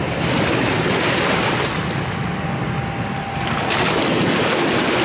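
Wind rushing on the microphone over the low drone of a passing river cargo ship, swelling twice.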